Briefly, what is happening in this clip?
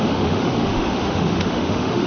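Steady rushing of a shallow stream riffle pouring over a small cascade, with a couple of faint clicks.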